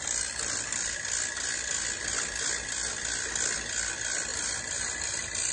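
Refrigeration vacuum pump running steadily with an even low hum, still evacuating the air-conditioning lines after an hour of pulling vacuum.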